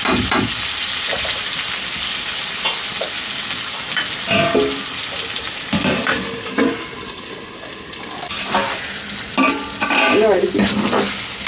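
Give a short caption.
Chicken curry frying in a steel kadai, with a metal ladle clinking and scraping against the pan as it is stirred.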